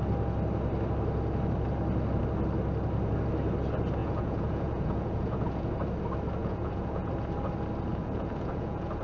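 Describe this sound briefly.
Steady low drone of a semi truck's engine and road noise heard from inside the cab while cruising at highway speed.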